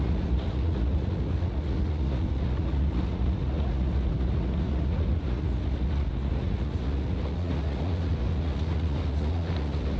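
Motor of a following launch running steadily at speed with a low, even hum, while wind buffets the microphone.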